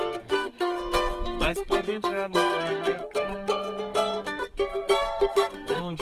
La Salvetat sur Agout, Benjamin au cavaquinho sur sa terrasse